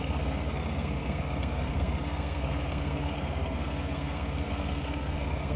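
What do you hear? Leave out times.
Dump truck's diesel engine running steadily with the PTO engaged, driving the hydraulic pump that raises the Brandon FHD high-lift dump body.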